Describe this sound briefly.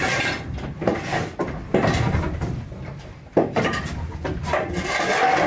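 Shovel scraping across a concrete barn floor, scooping up straw and manure in several strokes.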